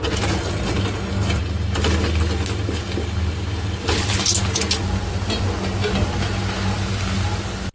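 Cooking oil heating in a pan on the stove, giving a steady hiss with a low hum underneath and a few light clicks. There is a brief louder crackle about four seconds in, and the sound cuts off sharply near the end.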